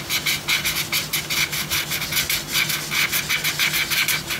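Felt-tip markers scribbling back and forth on paper, filling in a solid black area: faint, rapid scratchy strokes, about four or five a second.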